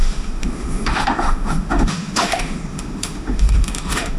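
Irregular run of light metal clicks and rattles from hands working a Pittsburgh click-type torque wrench clamped in a vise: turning its adjuster at the handle end and fitting the wire hook of the hanging calibration weight.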